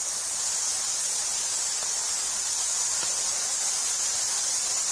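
Steady high-pitched hiss with a faint click about three seconds in.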